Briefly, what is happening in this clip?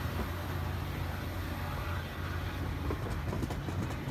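Metra commuter train of bilevel gallery cars rolling past: wheels clicking over rail joints over a steady low drone, fading as the train pulls away.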